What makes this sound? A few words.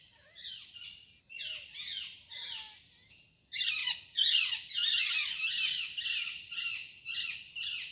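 bird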